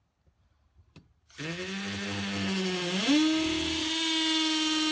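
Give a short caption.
Small hammer drill with a 3/16-inch bit drilling holes through hardcoat stucco.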